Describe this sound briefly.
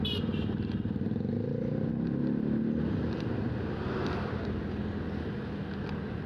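Yamaha automatic scooter's engine running while riding, with wind and road noise over the microphone.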